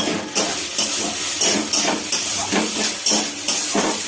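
A spatula scraping and stirring food frying in a steel pan, a quick uneven run of about eleven strokes, two or three a second, with sizzling between them.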